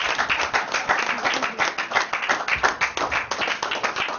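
A small crowd applauding: many hands clapping steadily together, with a few voices mixed in.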